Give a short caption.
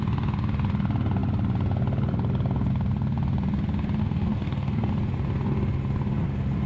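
Engine of an off-road side-by-side running steadily on a trail ride.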